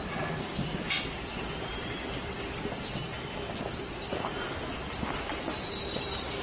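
Steady high drone of insects in surrounding woodland, with a bird giving about four falling whistled calls.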